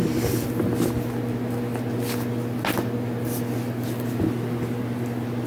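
Handling noise as a book is lifted and held up to the camera: light rustles and soft knocks, with one sharp click about two and a half seconds in, over a steady low hum. A brief low voiced sound falls away at the very start.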